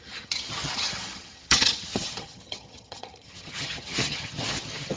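Insulated screwdriver working the screws of a wall socket faceplate: irregular scraping and clicking of metal against screws and plastic, with a sharp knock about two seconds in.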